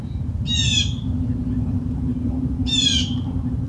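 A bird gives two short calls about two seconds apart, over a steady low hum.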